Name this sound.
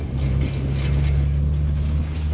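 truck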